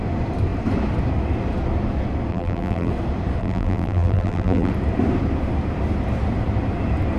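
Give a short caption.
JR West 103 series electric train running along the line, heard from the cab as a steady low rumble of wheels and running gear.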